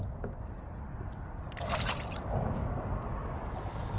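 Water splashing and dripping against a kayak, with two short splashes, one at the start and one about two seconds in, over a steady low rumble.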